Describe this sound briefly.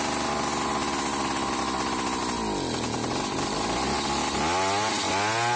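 Large Stihl two-stroke chainsaw ripping lengthwise along a wooden plank.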